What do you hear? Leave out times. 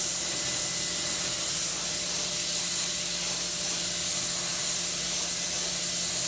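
Automatic vertical glass sandblasting machine running with a steady hum and a high whine.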